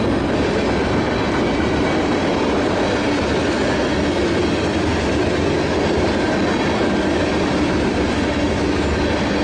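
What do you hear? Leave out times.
Union Pacific manifest freight train's cars rolling steadily past, wheels clicking over the rail joints.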